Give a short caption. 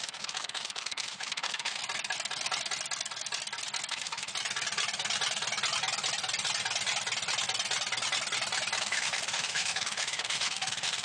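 Small-block Chevy 283 V8 idling through short open headers, a steady, loud exhaust note.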